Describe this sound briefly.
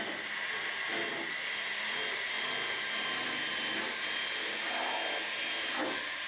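A handheld electric power tool running steadily with a continuous hissing whine, its lower hum rising and falling as it is worked against the truck's bed rail.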